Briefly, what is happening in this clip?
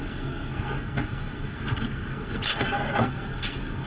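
Handling noise in a small room over a steady low hum.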